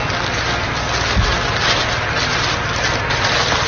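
Plastic packaging bags rustling and crinkling as a clear plastic bag is handled and opened.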